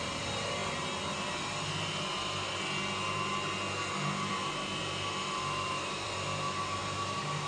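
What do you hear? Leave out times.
Three-motor semiautomatic glass beveling machine running: its motors drive diamond wheels that grind a straight glass edge under a flow of coolant water. The result is a steady machine hum and whine, with a low hum that keeps cutting in and out.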